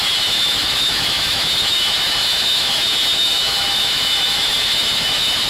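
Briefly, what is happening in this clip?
CH-47 Chinook helicopter's twin turboshaft engines and rotor drive running in flight, heard loud inside the cabin as a dense, unbroken roar with a steady high whine over it.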